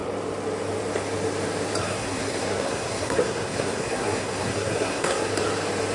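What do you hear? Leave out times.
A steel spoon stirs and scrapes grated radish frying in an aluminium kadai.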